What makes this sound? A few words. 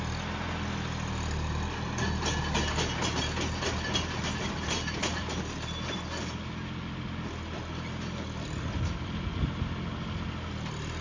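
tractor engine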